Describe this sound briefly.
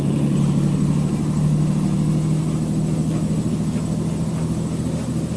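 A steady low mechanical drone, like a distant engine, runs throughout.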